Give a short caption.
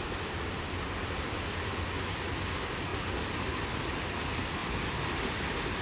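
Freight cars rolling past, a steady low rumble of steel wheels on rail.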